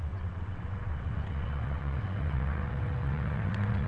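Mooney M20 single-engine propeller plane's four-cylinder Lycoming IO-360 engine and propeller running at takeoff power, a steady low drone that grows louder as the plane approaches and lifts off.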